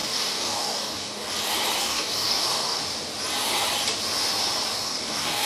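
Concept2 rowing machine's air-resistance fan flywheel whirring, the whoosh swelling with each drive and easing on the recovery about every two seconds, with a light click now and then. The owner holds that the flywheel and spiral damper are loose, so the machine gives too little resistance.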